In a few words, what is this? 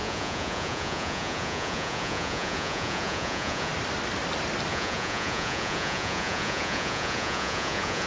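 waterfall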